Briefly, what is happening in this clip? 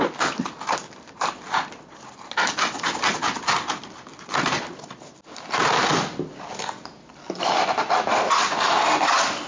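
Cardboard and plastic packaging being handled and opened by hand: a run of irregular clicks, scrapes and rustles.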